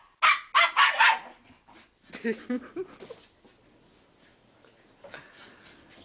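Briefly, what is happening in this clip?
Shiba Inus barking and yipping in play, in rapid clusters of short high-pitched barks.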